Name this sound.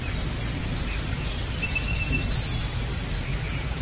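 insects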